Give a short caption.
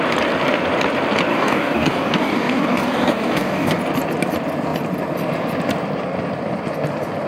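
O gauge model goods train rolling past on outdoor garden-railway track, its wagon wheels clicking over the rail joints.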